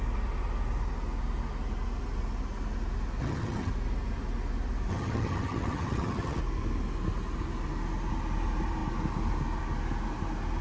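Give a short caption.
Mercedes G320 Cabriolet engine idling steadily shortly after a cold start, heard from inside the cabin.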